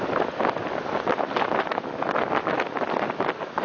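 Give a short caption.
Wind noise on the microphone of a camera filming from a moving vehicle: an uneven rush with many quick crackles.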